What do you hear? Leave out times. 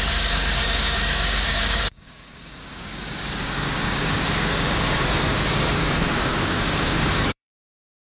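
Farm machinery engine running steadily with a strong low rumble.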